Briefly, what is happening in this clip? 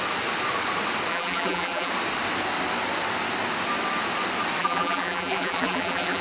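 Heavy rain falling in a steady downpour.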